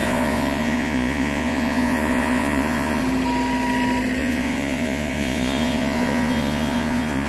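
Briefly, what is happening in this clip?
Tracked rice combine harvester's diesel engine running steadily, with a constant even hum, while the machine crawls slowly forward.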